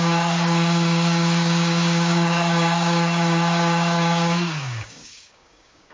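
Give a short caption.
Random orbital sander running steadily, sanding over a solid-wood board to take off the last of a steamed-out dent.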